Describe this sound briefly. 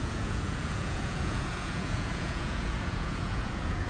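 Wind buffeting the microphone on an open ship's deck: a steady, fluctuating low rumble.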